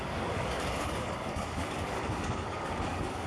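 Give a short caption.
Electric street tram passing close by on street track.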